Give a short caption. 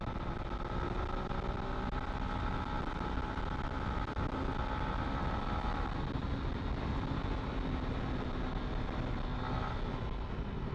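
A small single-cylinder 150 cc motorcycle engine running at full throttle under way. Its pitch climbs slowly through each gear and drops back at a few gear changes, over a steady rushing of wind noise.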